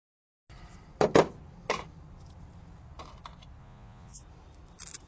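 After a second of dead silence, hand tools and small metal parts clink and knock on a pickup tailgate as they are picked up and set down: a few sharp knocks, the loudest about a second in, then lighter clicks.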